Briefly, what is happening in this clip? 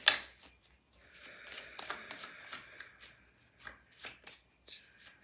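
Deck of oracle cards shuffled overhand by hand: a run of quick, irregular card taps and slides as packets of cards drop from one hand onto the other.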